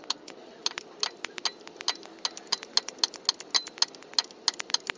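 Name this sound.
ratchet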